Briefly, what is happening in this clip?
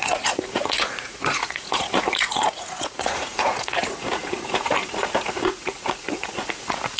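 Close-miked chewing and biting of seasoned fried chicken drumsticks and cubed pickled radish: a continuous run of wet chews, smacks and crunchy bites, with short lulls between mouthfuls.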